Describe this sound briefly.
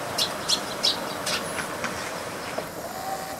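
Eurasian tree sparrows chirping faintly.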